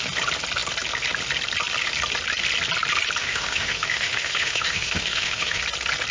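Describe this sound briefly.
Battered cod fillets frying in hot oil in a cast iron skillet: a steady, dense sizzle with fine crackling from the bubbling oil.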